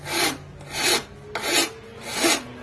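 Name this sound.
hand filing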